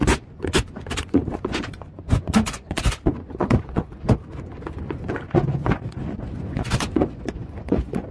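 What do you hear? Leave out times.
Cordless driver backing out the screws of a hedge trimmer's plastic housing, with many sharp, irregular clicks and knocks as plastic covers and screws are handled and set down.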